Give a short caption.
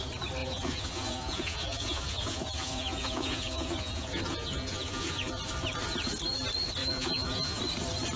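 A brood of ducklings peeping, many short, high, falling peeps overlapping one another without a break.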